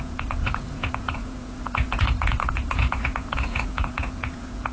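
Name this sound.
computer keyboard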